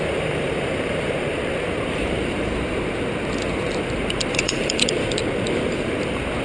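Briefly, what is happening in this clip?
Steady wind noise on a helmet-mounted camera's microphone.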